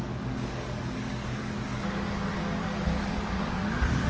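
Motorboat engine running at low speed as the boat comes in: a steady low hum that rises a little in pitch near the end.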